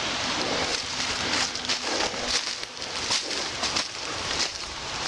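Footsteps crunching through dry fallen leaves at a steady walking pace, a crisp rustle with each step.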